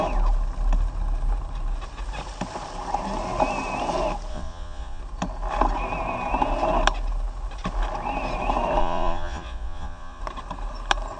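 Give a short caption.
Fat bike rolling over a grassy dirt trail.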